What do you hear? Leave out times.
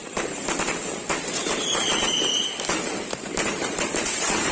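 Fireworks going off: dense crackling and popping of bursting shells.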